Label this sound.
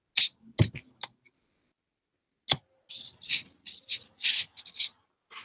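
body movement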